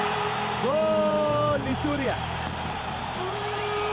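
Stadium sound at a goal: a dense crowd din with a steady droning tone. A long held shout rises and holds for about a second, starting about a second in, and a shorter one comes near the end.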